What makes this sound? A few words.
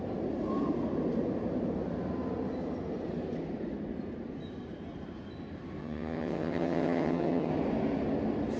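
roller coaster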